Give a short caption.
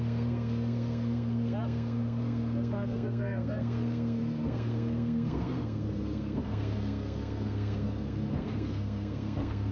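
Jet ski engine running at a steady cruising throttle, with the hull's spray and water rushing underneath. The engine note steps up and down a few times as the throttle changes.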